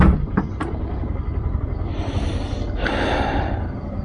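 SUV tailgate being unlatched and lifted open: a sharp latch click just after the start and a couple of lighter clicks, then two short rushing swishes as the gate goes up.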